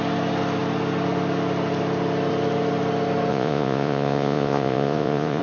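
Hockey arena's end-of-game horn: one long, steady chord of several tones that cuts off right near the end, over crowd noise.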